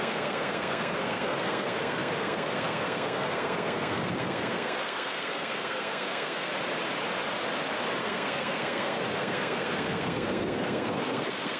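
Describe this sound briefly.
Flood-swollen brook, overflowing from thaw and heavy rain, rushing through whitewater rapids over rocks: a loud, steady rush of water.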